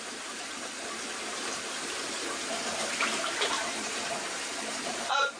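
Shower water running steadily into a bathtub, with a short vocal sound near the end.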